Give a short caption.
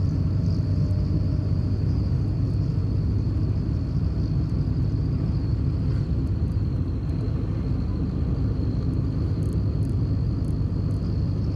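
Steady low rumble of a road vehicle running, with a constant high-pitched tone above it.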